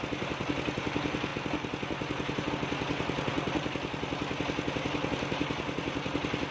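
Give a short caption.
Engine-driven mobile circular sawmill running steadily while its large blade rips lengthwise through a coconut palm log, with a fast rattle from the machine.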